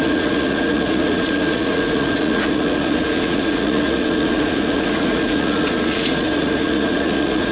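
Steady background hum with two held tones, a few faint ticks over it, cutting off suddenly to dead silence near the end.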